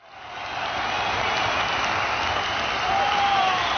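Crowd applause that fades in quickly and holds steady, with a few short gliding calls in it near the end.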